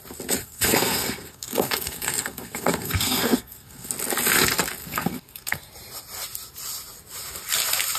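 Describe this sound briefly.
Reformed gym chalk crumbled and squeezed by hand, with soft gritty crunches and powder sifting through the fingers in irregular bursts. One sharper, louder crunch comes late on.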